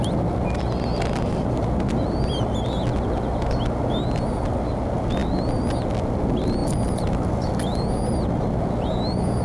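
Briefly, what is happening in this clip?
Bald eaglet chicks peeping while being fed.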